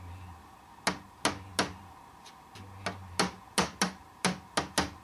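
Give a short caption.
A small red emergency glass hammer of the kind carried on buses, tapping against a door's glass pane.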